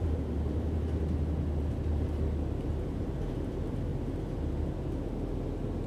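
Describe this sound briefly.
City bus engine and drivetrain heard from inside the moving bus.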